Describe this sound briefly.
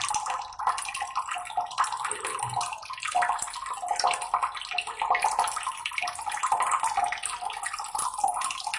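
Steady trickling, babbling water, an unbroken splashing patter.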